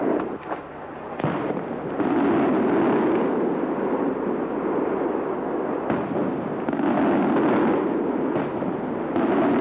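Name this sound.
fireworks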